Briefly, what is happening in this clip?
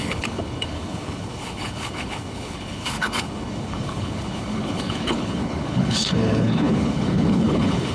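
Pencil scratching on a plywood board as the outline of a small rocker switch is traced.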